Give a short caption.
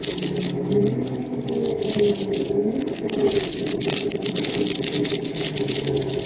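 Plastic pieces of an intersecting-circles twisty puzzle clicking and rattling as its two rings are turned by hand in their clear acrylic frame.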